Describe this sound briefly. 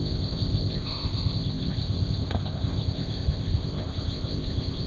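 Insects trilling steadily in one high, even band with a fine rapid pulse, over low outdoor background noise.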